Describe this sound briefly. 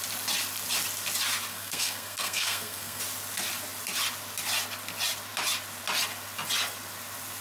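Onion and minced meat sizzling in a nonstick frying pan while being stirred, with frequent sharp knocks and scrapes of the utensil against the pan.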